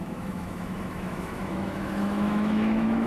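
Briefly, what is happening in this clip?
Sports car engines approaching and revving higher through the gears, growing louder.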